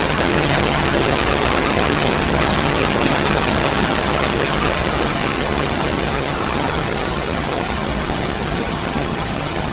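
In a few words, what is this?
waterfall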